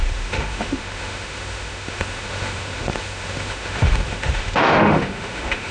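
A single loud gunshot about four and a half seconds in, with a short echoing tail, over faint scuffs and clicks and the hiss of an old film soundtrack.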